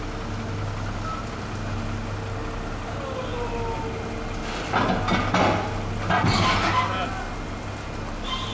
lipari harbour - cars leaving ship
cars leaving nave ferry boat